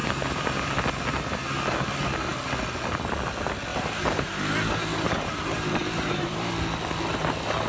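Small motorcycle engine running under way on a sandy track. The engine note dips briefly about four seconds in, then climbs again.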